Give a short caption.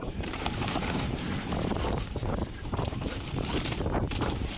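Wind rush on a bike-mounted camera microphone with the rattle and knocking of a downhill mountain bike at speed over a rough dirt trail: tyres on dirt and the bike jarring over bumps.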